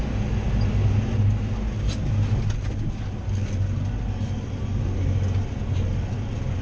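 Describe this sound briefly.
John Deere 7530 tractor's six-cylinder diesel engine running steadily as a constant low drone, heard from inside the cab as the tractor drives along the road.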